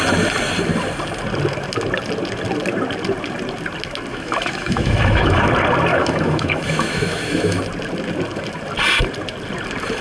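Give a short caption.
Scuba breathing through a regulator underwater.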